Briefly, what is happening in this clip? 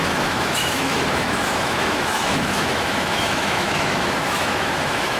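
Freight train container wagons rolling past, a steady rumble of steel wheels on rail with irregular clicks as the wheels cross rail joints.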